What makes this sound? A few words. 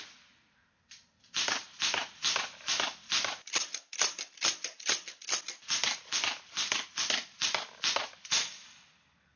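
air rifle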